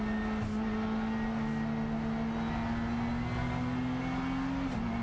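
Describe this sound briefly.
Racing car engine heard from inside the cockpit, held at high revs, its pitch climbing slowly through each gear and dropping sharply at the upshifts.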